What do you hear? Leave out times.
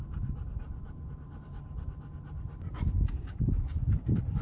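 Hound dog panting steadily close to the microphone.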